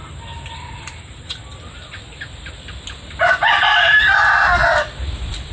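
A rooster crowing once, a loud call of about a second and a half a little past the middle.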